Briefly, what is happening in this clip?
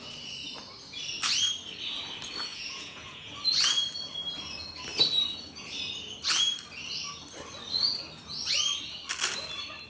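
Canaries chirping and calling.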